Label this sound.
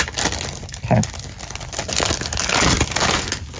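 plastic packaging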